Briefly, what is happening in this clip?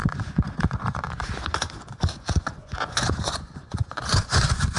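A cardboard mailer box being torn open along its tear strip by hand, with crackling rips and knocks and rubbing from handling close to the microphone.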